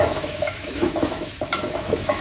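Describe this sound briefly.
Silicone spatula stirring potato chunks and corn cob pieces around a large stainless steel pan, with irregular scraping and knocking as the pieces tumble against the metal.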